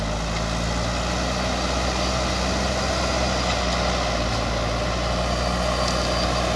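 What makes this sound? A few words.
backhoe loader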